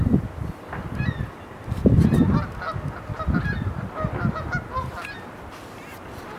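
Geese honking: a scatter of short calls, busiest in the middle. Low gusts of wind buffet the microphone, loudest at the start and again about two seconds in.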